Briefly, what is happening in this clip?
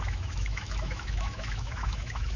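Two-tier garden fountain trickling: water spills and drips from the upper bowl into the basin below in many fine splashing drops, over a steady low rumble.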